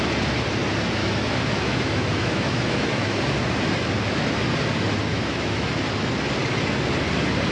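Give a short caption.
Cotton ginning plant machinery running: a loud, steady mechanical din with no let-up.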